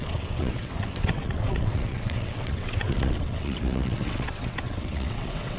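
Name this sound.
wind noise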